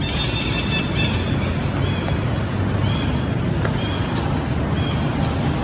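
Short, high-pitched animal calls, each under a second, repeated about once a second, the longest near the start and another near the end, over a low steady outdoor rumble.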